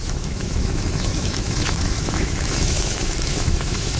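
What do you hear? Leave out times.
Open wood fire burning under bamboo-skewered fish, with a steady low rumble and a few faint sharp crackles.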